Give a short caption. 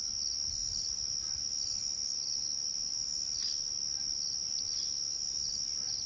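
A steady, high-pitched insect trill over a low rumble.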